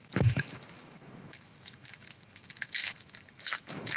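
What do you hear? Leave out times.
A foil trading-card pack crinkling and tearing open in a series of sharp crackles.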